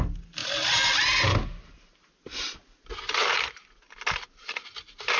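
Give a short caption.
Cordless drill boring into a 2x6 wooden board: a knock.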